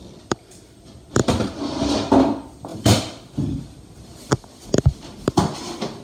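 Spoon clinking and scraping in a stainless-steel saucepan of chili and cut-up hot dogs as they are stirred together. Several sharp knocks come at irregular intervals, a few of them close together past the middle, with short scraping sounds between.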